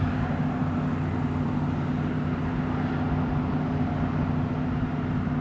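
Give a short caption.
Claas combine harvester running under load while harvesting rapeseed: a steady low engine and machine drone that grows slightly louder as the combine approaches.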